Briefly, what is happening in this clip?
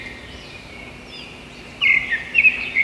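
Birds chirping and twittering in many short, high notes, some in quick runs of repeated chirps, over a faint steady hum.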